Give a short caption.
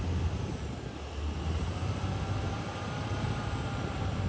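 CAT D6R XL bulldozer's diesel engine running steadily with a deep hum.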